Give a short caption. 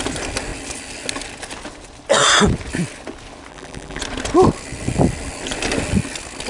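Rocky Mountain Element C50 full-suspension carbon mountain bike riding down a dirt singletrack: a steady low tyre rumble over the trail with scattered knocks and rattles from roots and bumps.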